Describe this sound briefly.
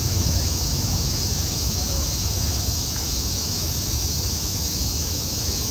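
Insects calling in the shrine's trees.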